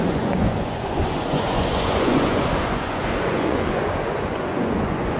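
Surf washing and breaking around rocks in a steady rush, with wind buffeting the microphone.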